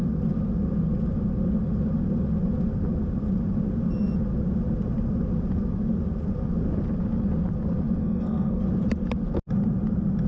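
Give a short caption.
Steady wind rush and road noise on a bicycle-mounted action camera while riding, loud and low.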